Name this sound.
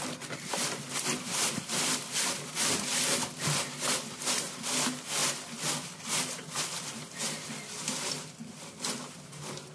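scraping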